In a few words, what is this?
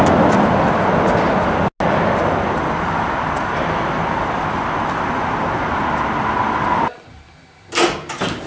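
door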